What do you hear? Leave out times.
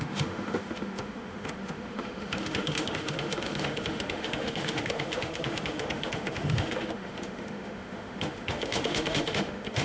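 A key blank on an impressioning handle being rocked and twisted in the keyway of a Master Lock No 1 padlock, giving two long runs of fast metallic clicking and rasping.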